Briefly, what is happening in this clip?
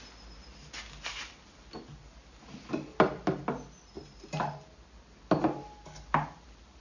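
Metal cans and plastic bottles being picked up and set down on a wooden tabletop: a series of irregular knocks and clunks, some with a short ring.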